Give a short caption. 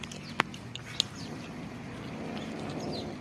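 Several kittens crunching dry kibble.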